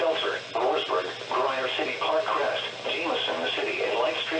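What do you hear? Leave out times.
Speech only: the NOAA Weather Radio broadcast voice reading a severe thunderstorm warning, heard through a weather radio's speaker.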